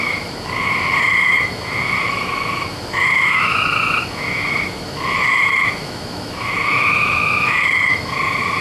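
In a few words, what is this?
frog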